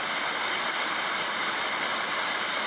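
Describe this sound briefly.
Small mountain-stream cascade spilling over mossy boulders into a pool: steady rushing water.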